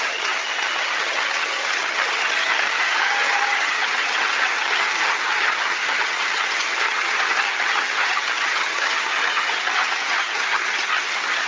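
Large audience applauding steadily, with a few faint calls among the clapping.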